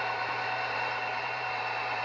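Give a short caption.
HO scale model train with BNSF-patched Santa Fe diesel units running steadily, a continuous engine-like drone with a steady whine above it.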